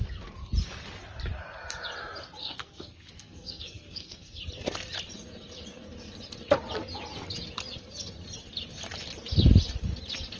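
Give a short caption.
Liquid sloshing and dripping.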